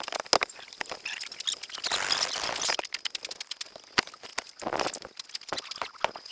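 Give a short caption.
Hand-tool work on a wooden boat hull: irregular knocks, clatter and scraping of tools against wood, with a few louder scrapes, over a faint steady high tone.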